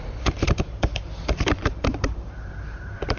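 Typing on a computer keyboard, a quiet run of quick key clicks. A pause of about a second comes a little past two seconds in, then the typing resumes.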